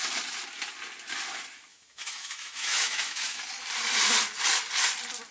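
Plastic bag of dried noodles crinkling and rustling as it is handled and opened, in two stretches with a short gap about one and a half seconds in.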